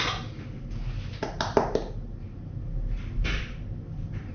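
Light clicks, taps and soft scrapes of a spoon scooping cocoa powder and tipping it into a kitchen machine's steel pot, with a few sharp clicks about a second and a half to two seconds in.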